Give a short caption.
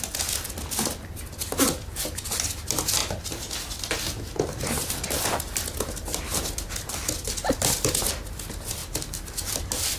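Sheltie puppy scampering and scrabbling on a wooden floor, its claws clicking and scuffing in quick irregular bursts, with a few short yips or whimpers.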